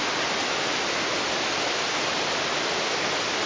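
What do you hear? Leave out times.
Taughannock Creek pouring over a wide cascade of low stepped rock ledges: a steady, even rush of falling water.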